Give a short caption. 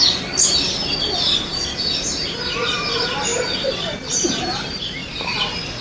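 Small birds chirping and twittering in quick, scattered calls over a faint steady background noise.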